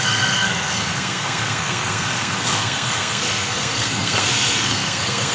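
Cosmetic tube ultrasonic sealing machine running: a steady mechanical hum and hiss, with a few faint brief high tones about half a second in.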